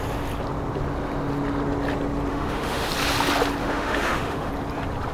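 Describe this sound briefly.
A motor yacht's engines running with a low, steady hum as it cruises past, with the rush of its churning wake on the water.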